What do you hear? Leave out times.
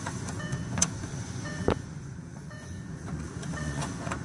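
Scan tool's OBD-II plug being handled and pushed into the diagnostic port under the dashboard: scattered plastic clicks and scrapes.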